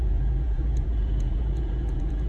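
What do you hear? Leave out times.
Steady low rumble of street traffic.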